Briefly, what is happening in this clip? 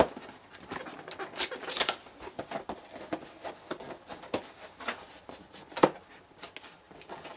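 A cardboard LEGO set box being pried open at its firmly glued end flap: irregular scraping, rubbing and tearing of card under the fingers, with a few sharp clicks as the glued flap pulls loose.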